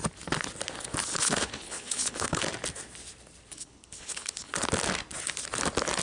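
Clear plastic binder sleeve pages crinkling and rustling in a run of short crackles as a hand handles and turns them, with a quieter lull in the middle.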